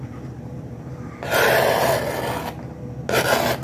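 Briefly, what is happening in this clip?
Kitchen knife chopping onion on a plastic cutting board.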